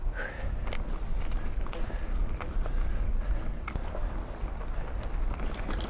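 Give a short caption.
Mountain bike riding fast over a leaf-covered dirt forest trail: a steady low rumble from the tyres and wind on the microphone, with sharp rattles and clicks from the bike as it goes over bumps.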